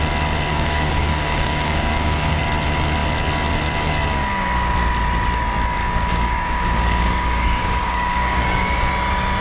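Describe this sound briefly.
A plane's engine running steadily in flight, picked up by an onboard camera, a constant drone with a whine on top.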